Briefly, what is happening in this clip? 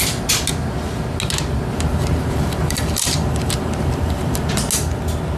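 Hard plastic shell halves of an OtterBox Defender phone case clicking as they are pressed and snapped together round a phone, about eight sharp, separate clicks at uneven intervals.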